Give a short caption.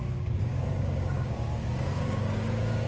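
Side-by-side UTV engine running under way, heard from on board, its pitch rising and falling as the vehicle speeds up and slows down.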